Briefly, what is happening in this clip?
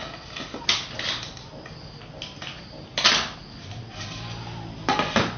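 Scattered sharp knocks and clatters, irregularly spaced and some louder than others, over a steady high insect chirping.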